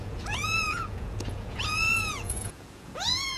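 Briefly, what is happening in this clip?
Young kittens meowing.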